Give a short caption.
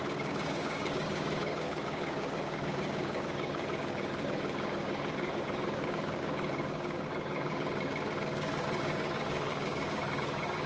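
Heavy farm machinery engine running steadily.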